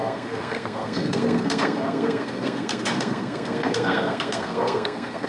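Indistinct speech from people talking across a meeting room, with a few light clicks partway through.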